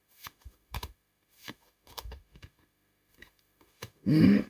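Pokémon trading cards being handled: soft, scattered clicks and taps as cards are flipped and slid in the hand. About four seconds in, two short, loud voice sounds fall in pitch.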